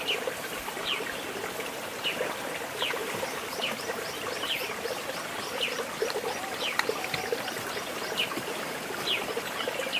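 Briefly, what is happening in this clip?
Outdoor ambience.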